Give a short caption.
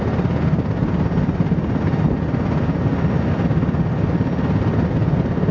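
Steady, loud in-flight noise of an MC-130J Commando II tanker's four turboprop engines and propellers, mixed with wind rushing through the open cargo ramp, heard from inside the hold.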